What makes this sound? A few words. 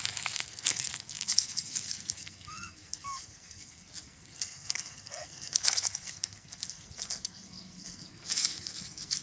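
dry leaves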